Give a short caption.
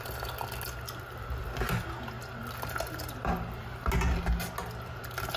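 A stainless steel ladle stirring milk in a stainless steel pot: liquid sloshing, with the ladle knocking against the pot several times.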